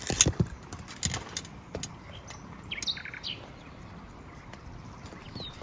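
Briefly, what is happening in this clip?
Birds chirping.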